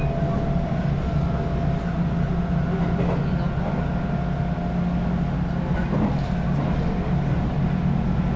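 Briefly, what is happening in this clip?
JR West 221 series electric train heard from inside the carriage while running, a steady rumble of wheels and running gear on the track.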